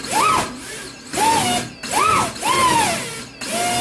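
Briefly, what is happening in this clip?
Brushless motor driven by a BLHeli_32 ESC, punched up and down in repeated throttle sweeps.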